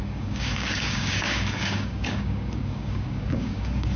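A cardboard product box being picked up and handled: a rustling scrape for about two seconds, with two sharp knocks, one about one and a half seconds in and another about three and a half seconds in.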